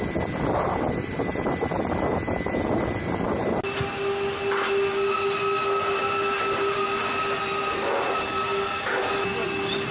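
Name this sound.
aircraft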